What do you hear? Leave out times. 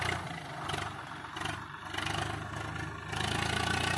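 Swaraj 744 FE tractor's three-cylinder diesel engine running under load while it drags a rotavator through wet paddy mud. The engine note rises and falls several times as it revs, and the sound drops out and comes back abruptly a couple of times.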